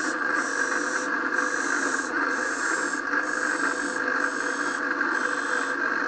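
Serrating (wave-edge grinding) machine running steadily while a knife blade is held to its wheel, a continuous grinding hum as the serrated edge is cut.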